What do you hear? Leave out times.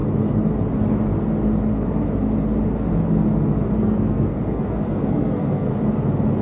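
City street traffic noise with a steady low engine hum and no pauses.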